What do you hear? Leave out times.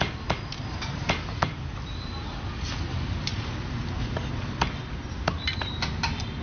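Busy street-market ambience: a steady low rumble with background chatter, broken by frequent, irregular sharp knocks and clicks.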